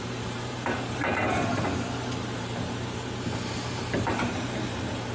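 Needle-nose pliers clicking against the cold control's spade terminals and the plastic control housing as a wire terminal is worked loose. There are a few sharp clicks, the loudest about a second in and a couple more later, over a steady low hum.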